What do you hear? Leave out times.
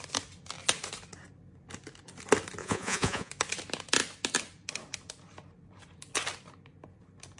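Plastic air-column cushion packaging crinkling, crackling and tearing as it is cut open with scissors and pulled off a cardboard box. The noise comes in irregular bursts.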